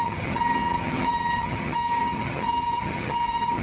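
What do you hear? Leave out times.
Reverse warning beeper on a Hino Ranger FG 235 TH tractor truck, sounding repeated high beeps over the truck's running diesel engine.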